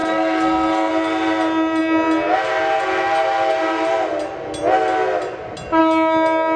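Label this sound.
steam whistle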